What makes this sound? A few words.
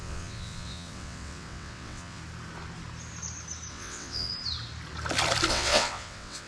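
fish splash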